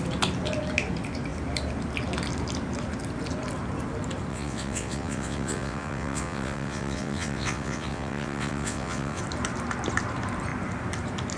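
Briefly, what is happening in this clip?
Opossum eating yogurt: a steady, dense, irregular run of small mouth clicks.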